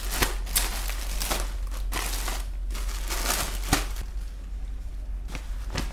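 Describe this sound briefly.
Crinkling and rustling of clear plastic garment bags and packing as shirts are handled and taken out of a cardboard shipping box, with many sharp crackles.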